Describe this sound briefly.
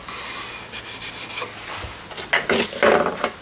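Cloth rubbing Yorkshire Grit abrasive paste into the inside of a cherry bowl on a wood lathe.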